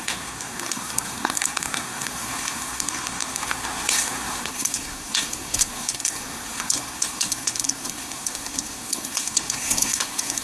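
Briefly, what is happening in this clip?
Campfire crackling.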